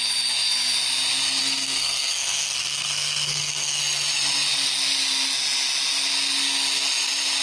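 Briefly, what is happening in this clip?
Electric drill spinning a wire cup brush against a rusty perforated meat-grinder plate, scrubbing the rust off. It makes a steady motor whine under a loud, high scraping hiss of wire on metal.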